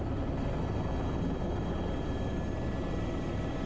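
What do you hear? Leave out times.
Airbus H125 (AS350 B3) helicopter running steadily, heard from the cockpit: a loud low drone from the main rotor and single turboshaft engine, with several steady high whine tones on top.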